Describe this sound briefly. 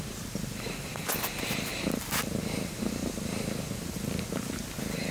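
Domestic cat purring steadily, a low pulsing rumble.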